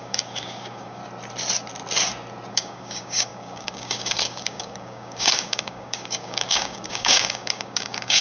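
Serrated knife sawing through a hard clear plastic blister pack, with scattered scraping clicks and plastic crackles that get louder and more frequent in the last few seconds.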